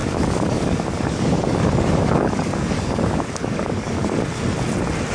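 Steady wind rumble buffeting the microphone of a camera mounted on a moving road bike.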